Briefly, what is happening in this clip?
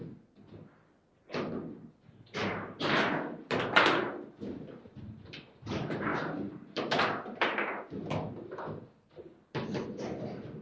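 Foosball table in play.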